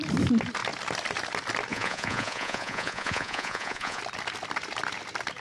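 An audience clapping, a dense patter of many hands that eases slightly toward the end.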